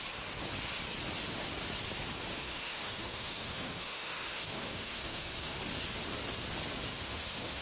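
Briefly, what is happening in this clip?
Shay geared steam locomotive working past close by: quick exhaust beats and running-gear rattle under hissing steam.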